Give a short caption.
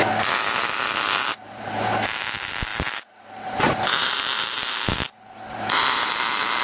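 Wire-feed welder laying short beads on steel plate.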